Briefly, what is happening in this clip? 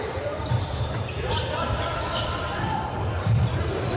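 Live sound of an indoor volleyball game in a large gym: players call out and shout, and the ball is struck and hits the floor, all echoing in the hall.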